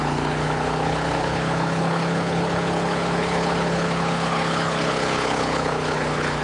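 Harley-Davidson Milwaukee-Eight VVT 121 V-twin running under load on a chassis dyno. Its engine note climbs gently and eases back near the end as the dyno load is varied.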